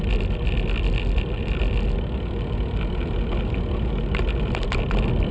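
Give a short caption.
Bicycle riding along a street, heard from a bike-mounted camera: steady tyre and wind noise.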